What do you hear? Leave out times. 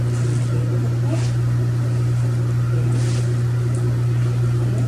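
A steady low hum, the loudest thing throughout, with a few brief soft crinkles of a small plastic treat bag being handled.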